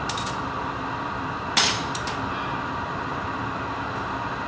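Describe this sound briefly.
Steady low workshop roar with a series of sharp metallic clicks and taps of glassworking tools.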